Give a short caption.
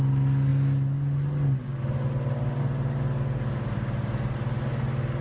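A 2014 Ford Mustang's 3.7-litre V6, fitted with long-tube headers, an H-pipe and a muffler-delete exhaust, heard from inside the cabin while driving.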